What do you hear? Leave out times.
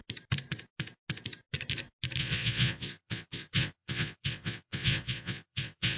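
Typing on a computer keyboard: rapid, uneven keystrokes with a few short pauses, as code is entered.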